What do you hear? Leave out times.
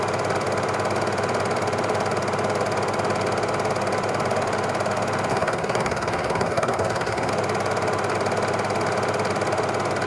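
Steady mechanical running noise, a fine, even clatter that stays exactly the same throughout, with no pulses and no change where the picture cuts.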